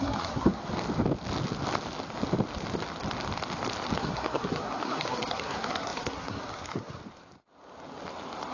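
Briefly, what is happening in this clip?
Strong gusty storm wind buffeting the microphone, with rain and the rumble of jet airliner engines.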